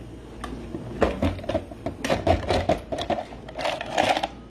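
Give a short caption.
HiCOZY countertop ice maker.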